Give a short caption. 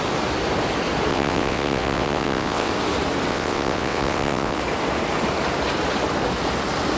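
Soft ocean waves washing onto a beach.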